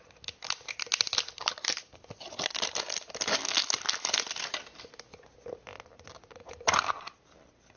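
Crinkling and tearing of a surprise egg's wrapper being unwrapped by hand, dense for the first few seconds, then sparser, with another short burst of crinkling about seven seconds in.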